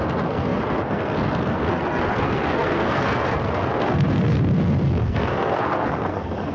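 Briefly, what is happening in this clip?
Wind rushing over the microphone of a moving motorcycle, with the engine running underneath.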